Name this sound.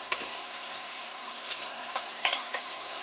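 plastic trim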